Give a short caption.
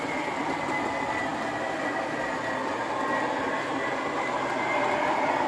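OO gauge model train running past on the layout.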